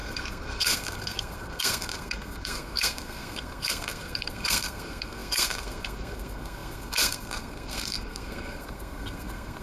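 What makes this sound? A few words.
ferro rod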